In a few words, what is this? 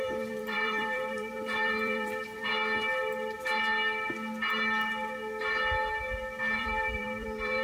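church bell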